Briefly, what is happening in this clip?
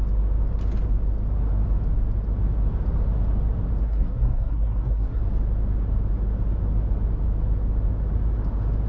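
Scania R450 articulated lorry on the move: the steady low rumble of its 13-litre six-cylinder diesel engine mixed with road noise.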